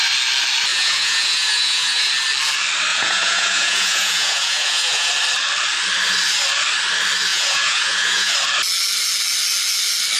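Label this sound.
angle grinder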